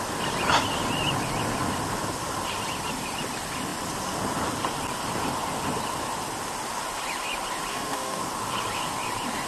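Steady wind and choppy sea water lapping, with one short knock about half a second in. Right at the end a hooked fish starts splashing at the surface.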